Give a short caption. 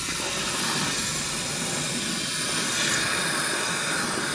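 Aerosol can of foaming car AC cleaner spraying through its extension tube into the air-conditioning unit.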